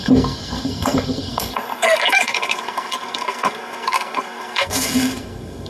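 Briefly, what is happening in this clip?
Light clicks and knocks as screws are started and driven into the plastic cover of an air pump's housing and the pump is handled on a wooden bench.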